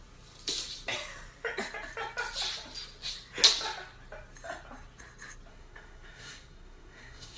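A small fluffy white puppy making short, irregular breathy noises as it sniffs at a piece of food held out to it, with one sharper, louder sound about three seconds in.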